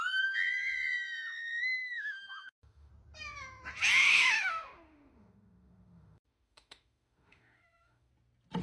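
Cats: a long, high meow that rises and then holds, then a harsh hiss-like yowl that slides down into a low growl. Near the end comes a short, loud burst of noise.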